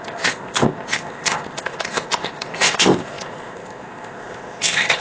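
LOL Surprise ball's wrapper being peeled off: a run of sharp crackles and clicks, a quieter pause of about a second and a half, then a dense burst of crinkling near the end.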